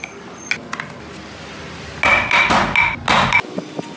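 Hand carving chisel cutting into a small block of wood, a quick run of three or four scraping strokes starting about two seconds in, each with a brief ring.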